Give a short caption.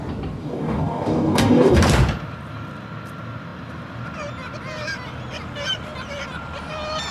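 Many black-legged kittiwakes and common gulls calling over and over.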